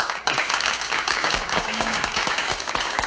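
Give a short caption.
Audience applauding.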